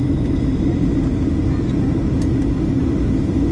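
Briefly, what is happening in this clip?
Steady cabin rumble of a Boeing 737 airliner in flight, heard from a window seat: deep, even jet-engine and airflow noise, with a faint steady whine above it.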